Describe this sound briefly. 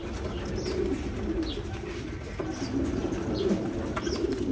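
Racing pigeons cooing without a break, several birds' coos overlapping, with short high chirps scattered throughout.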